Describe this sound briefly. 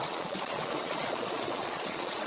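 Water rushing and splashing through a breach in a beaver dam, a steady flow draining the dammed-up water into the channel below.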